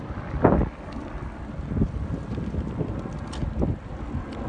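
Wind buffeting the microphone of a bike-mounted camera while riding, an uneven low rumble that comes and goes in gusts, with a louder burst less than a second in.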